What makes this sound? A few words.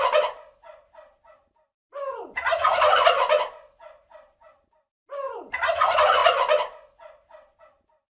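turkey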